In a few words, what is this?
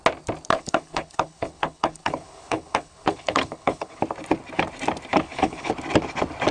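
cleaver chopping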